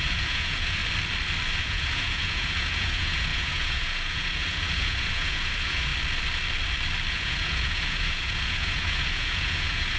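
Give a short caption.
Steady wind and road noise from a Nissan Skyline ER34 cruising at speed, picked up by a camera mounted on the car's outside, with a heavy low rumble.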